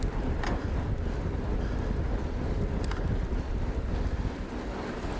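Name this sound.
wind noise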